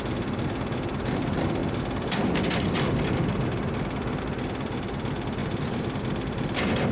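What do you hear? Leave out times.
Diesel-electric shunting locomotive (060-DA/LDE2100 with a 12-cylinder Sulzer 12LDA28 engine) running under load as it moves grain hopper wagons at low speed, with a steady rumble of the train.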